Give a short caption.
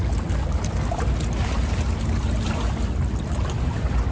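Small waves lapping at the water's edge.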